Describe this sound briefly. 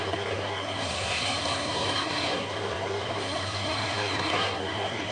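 Turning tools cutting a spinning wooden spindle on a wood lathe.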